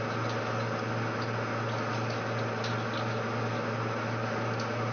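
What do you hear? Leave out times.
A steady low electrical hum runs throughout.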